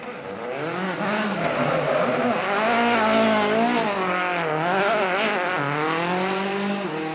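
Rally car engine revving, its pitch rising and falling repeatedly as if driven hard through corners. It fades in at the start and fades out at the end.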